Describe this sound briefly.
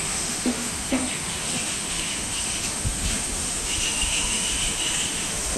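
Rural daytime ambience.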